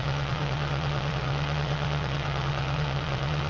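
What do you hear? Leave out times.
Rush Super petrol engine on a test stand running at a steady idle, with an open exhaust silencer and a fan. It is being test-run after a water pump repair. The sound is an even hum with no revving or misses.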